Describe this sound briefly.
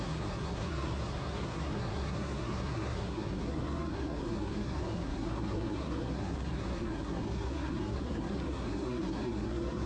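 A 465-cubic-inch dirt late model race engine idling loudly, running for the first time after three years of sitting.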